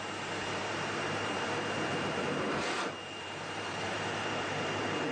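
Henry tub vacuum cleaner running: a steady rush of air with a thin, high motor whine over it. The level dips a little twice, just after the start and about two and a half seconds in.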